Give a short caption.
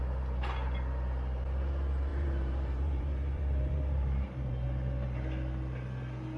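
John Deere 85G excavator's diesel engine running steadily.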